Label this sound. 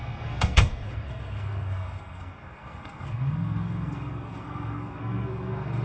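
engine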